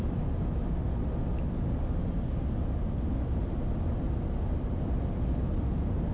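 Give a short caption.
Renault Trucks T-range lorry at road speed, heard from inside the cab: a steady low rumble of diesel engine and tyres.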